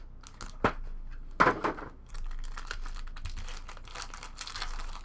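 A trading-card pack wrapper being torn open and crinkled by hand. There is a sharp rip just under one and a half seconds in, then steady crinkling of the wrapper.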